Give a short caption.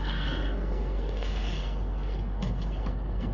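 Handling noise from a phone being moved about: faint rustles and a few light clicks over a steady low rumble.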